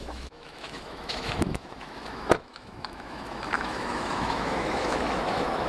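Getting out of a car: a few clicks and knocks of the car door, with a single louder thump about two and a half seconds in as it is shut, then steady outdoor noise.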